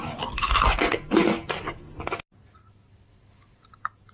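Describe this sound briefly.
ASMR eating sounds recorded close to the microphone: hard candy from a large sprinkle-covered lollipop being bitten and crunched, with chewing and wet mouth sounds.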